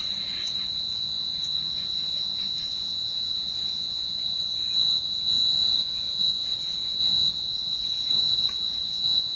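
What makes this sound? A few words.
insect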